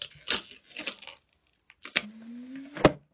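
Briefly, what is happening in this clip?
Scissors snipping packaging on a cardboard box of marker pens, with short rustles.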